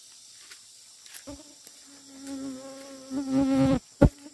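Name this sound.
flying insect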